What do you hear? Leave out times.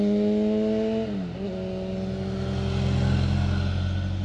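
Motorcycle engines accelerating out of a bend, one after another: each engine note climbs steadily in pitch.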